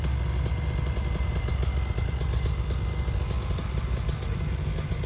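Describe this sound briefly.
Two-stroke dirt bike engine running steadily at idle, with a fast crackle of exhaust pulses.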